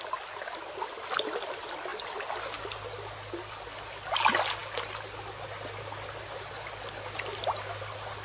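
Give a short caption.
Shallow stream trickling over stones, with scattered splashes and sharp clicks from hands and a knife working vegetables in the water.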